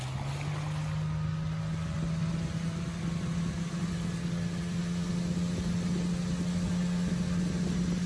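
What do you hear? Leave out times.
Small boat's motor running under way, with a steady drone.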